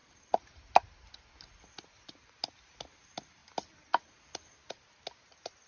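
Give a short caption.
Wooden pestle pounding in an orange clay mortar.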